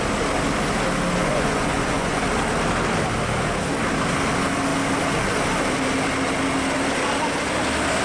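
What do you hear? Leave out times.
Heavy Ashok Leyland truck's diesel engine running as it moves slowly along a muddy track.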